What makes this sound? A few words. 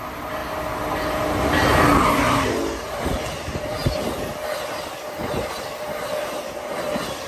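train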